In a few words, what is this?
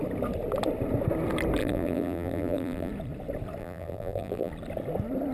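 underwater ambience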